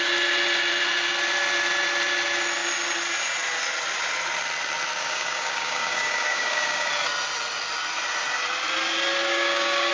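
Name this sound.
angle grinder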